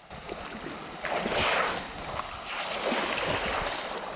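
Shallow water washing and splashing at the edge of a pebble beach in two surges, as a hooked striped bass is dragged ashore through the shallows. Wind rumbles on the microphone underneath.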